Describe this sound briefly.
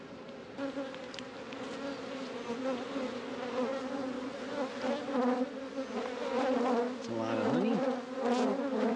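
Honey bees buzzing in a dense, steady drone over an opened hive: a colony stirred up by the inspection.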